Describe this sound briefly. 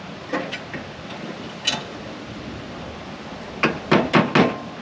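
Hammer blows on a metal downspout bracket.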